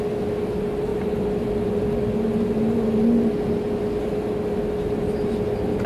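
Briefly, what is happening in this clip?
Steady airliner cabin drone from the jet engines idling while the plane waits to take off, heard from inside the cabin: a constant hum with a lower tone that comes and goes.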